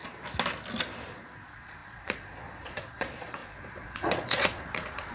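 Light metallic clicks and ticks of a circlip being spread with circlip pliers and snapped into place on the kick-start shaft of a Hero HF Deluxe motorcycle engine. The clicks come scattered, with the loudest cluster a little past four seconds in.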